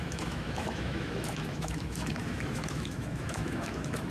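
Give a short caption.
A dog eating raw meat from a plate: a steady run of irregular wet chewing and licking clicks.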